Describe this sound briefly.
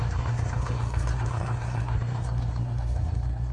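Diesel engine of a 1956 Greyhound Scenicruiser bus idling steadily, with a rapid, even low pulsing.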